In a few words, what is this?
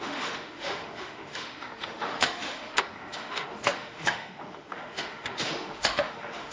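chess pieces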